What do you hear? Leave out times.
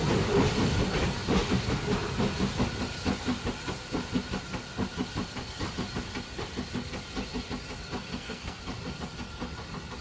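Small saddle-tank steam locomotive working a goods train: its rhythmic exhaust beats and running sound fade steadily over most of the stretch.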